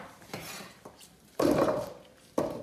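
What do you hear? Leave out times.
Chef's knife chopping a radish on a wooden cutting board.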